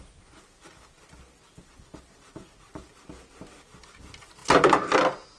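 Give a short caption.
Automatic transmission drain plug being unscrewed by hand, with faint scraping and clicking of the threads.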